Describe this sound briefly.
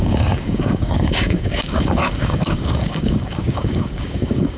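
Footsteps crunching through fresh snow at a walking pace.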